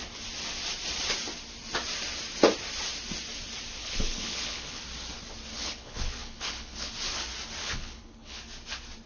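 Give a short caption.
Thin plastic produce bags rustling and crinkling as groceries are handled, with a few soft knocks.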